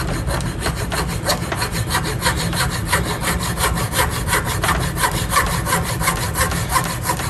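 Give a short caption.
Small hacksaw cutting through a wooden dowel.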